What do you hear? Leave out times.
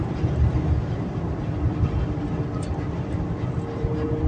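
Acura TL's 3.5-litre V6 running at highway speed, heard from inside the cabin over steady road and tyre rumble.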